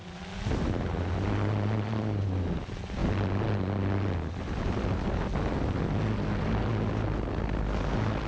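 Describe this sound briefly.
Multirotor drone's propellers and motors buzzing steadily, heard up close from the drone's own camera, the pitch shifting up and down as the motors change speed.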